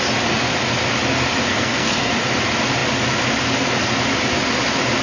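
Steady sizzling hiss of diced marrow frying in oil in a pan on a gas hob, with a faint low hum beneath.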